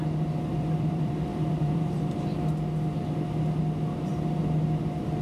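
Airbus A320 cabin noise while taxiing: its CFM56-5B engines at idle thrust give a steady hum with a low drone and a fainter higher tone, heard inside the cabin over the wing.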